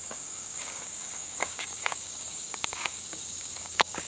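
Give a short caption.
Steady high-pitched chorus of insects, with a few sharp clicks and rustles close to the microphone.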